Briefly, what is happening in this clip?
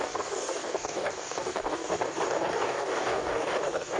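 Motorboat under way at speed, its Honda 150 four-stroke outboard running over the rush of water from the hull and wake, with heavy wind buffeting the microphone.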